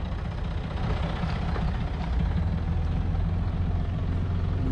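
Heavy vehicle engine running steadily with a low rumble that grows a little louder about two seconds in.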